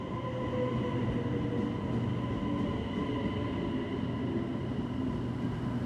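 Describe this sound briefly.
High-speed electric multiple-unit train arriving and rolling slowly past the platform, slowing to stop.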